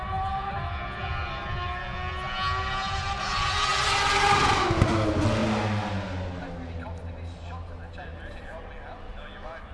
Silverstone Circuit, Towcester, UK - british motorcycle grand prix 2022 ... moto two ...
british motorcycle grand prix 2022 ... moto two free practice two ... dpa 4060s on t bar on tripod to zoom f6 ...
East Midlands, England, UK, August 2022